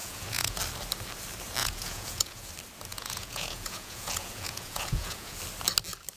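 Knitting needles working acrylic yarn close to the microphone: scattered clicks and scrapes of the needles, with the yarn squeaking and rubbing as stitches are made.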